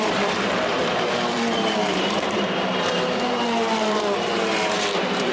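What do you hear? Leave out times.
Lynk & Co 03 TCR touring cars' turbocharged four-cylinder engines racing past, the pitch climbing and dropping again and again as they shift up and down through the gears.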